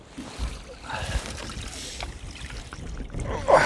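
A lobster pot being hauled up to a small boat: low knocks and handling noise with some water sound.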